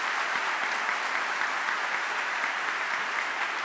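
Audience applauding steadily in a large hall: dense, even clapping from a big crowd.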